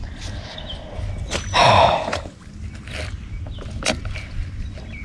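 Handling of a fishing rod and baitcasting reel: a loud rustling swish about one and a half seconds in, then one sharp click a couple of seconds later, with faint bird chirps.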